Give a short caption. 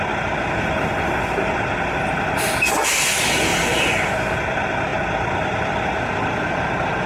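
Semi-truck's diesel engine running steadily as the tractor-trailer manoeuvres.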